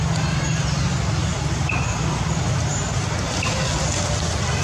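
Outdoor ambience: a steady low rumble with a few short high chirps and falling high whistles scattered over it.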